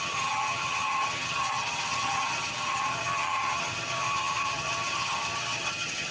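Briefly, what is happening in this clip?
Bench grinder motor running with a steady hum while a brass lamp part is pressed against its spinning polishing wheel, the contact adding a wavering whine.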